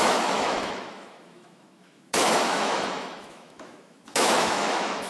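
CZ Shadow 2 9mm pistol firing three shots about two seconds apart, each ringing out in a long echo that fades over about a second and a half.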